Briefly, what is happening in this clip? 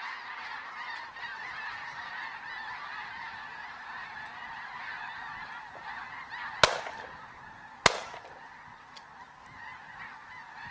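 A flock of geese honking overhead in a steady clamour, while shotguns fire.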